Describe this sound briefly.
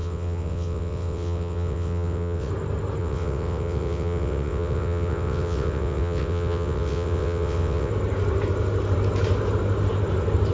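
An SRT Alsthom diesel-electric locomotive draws a passenger train into the station.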